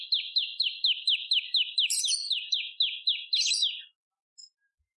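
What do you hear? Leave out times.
Prenjak lumut singing.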